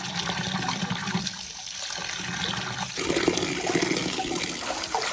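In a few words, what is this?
running water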